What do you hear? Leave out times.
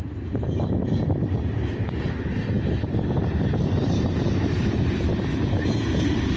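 Freight cars of a passing manifest train, mostly loaded tank cars, rolling by on the main line: a steady, loud rumble and rattle of steel wheels on rail.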